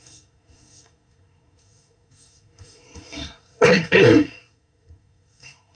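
A young girl coughing twice in quick succession into the collar of her hoodie, about four seconds in.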